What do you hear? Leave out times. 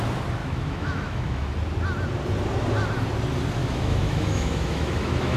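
Street ambience: a low, steady rumble of road traffic.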